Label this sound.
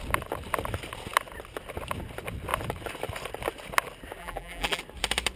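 airsoft gun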